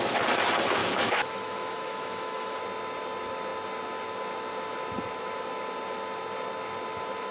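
A few sharp knocks of feet and ball on hard dirt over outdoor noise, the last the loudest, then the sound cuts off suddenly about a second in and only a steady electrical hum remains.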